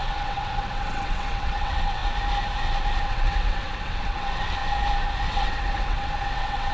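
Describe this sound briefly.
Motorcycle riding at a steady speed: a constant engine whine with wind rush and rumble on the microphone.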